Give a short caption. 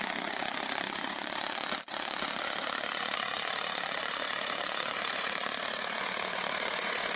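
Tractor running with a mounted Battistotti vine-trunk cleaner working through tall grass: a loud, steady rushing whir.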